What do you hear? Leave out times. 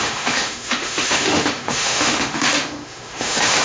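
Tissue paper rustling and crinkling in irregular bursts as a paper-wrapped bundle is unwrapped and pulled out of a packing box.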